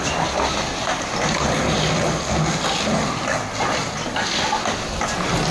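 Empty plastic drink bottles hung on an electric mobility scooter clacking and knocking irregularly as they swing and bump against each other and the scooter while it drives and turns on concrete, over a low rumble from the scooter.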